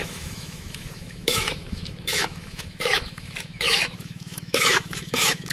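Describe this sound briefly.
Spatula scraping across a wok while stir-frying squid and bean sprouts: about ten short scrapes at an irregular pace, over a steady low hum.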